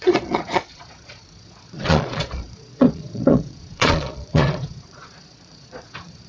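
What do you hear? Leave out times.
Handling knocks and short scrapes as a steel spoon is set down on a table and a small glass jar is picked up and handled: a series of separate clunks and clinks.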